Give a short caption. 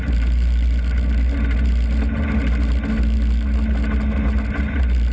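Hobby stock race car's engine heard from inside the cockpit, running loud with the revs rising and falling as the car circulates in the pack.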